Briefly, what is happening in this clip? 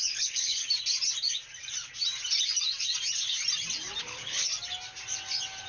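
Zebra finches chirping and twittering, a dense, steady high-pitched chatter.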